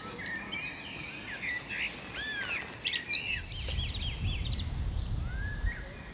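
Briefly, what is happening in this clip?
Several small songbirds singing and calling at once, with many quick overlapping chirps, trills and short sliding notes.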